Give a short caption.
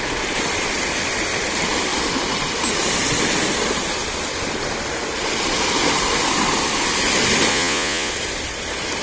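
Small sea waves washing over a flat rocky shore.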